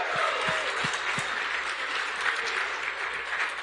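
Audience applauding, with a few voices mixed in, dying down gradually.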